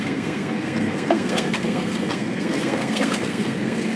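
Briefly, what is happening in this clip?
Steady low drone of a distant boat engine over open-air harbour noise, with a few faint ticks.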